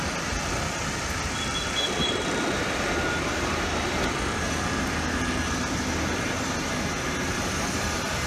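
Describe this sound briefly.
Busy city street traffic: a steady mix of passing vehicle engines and road noise.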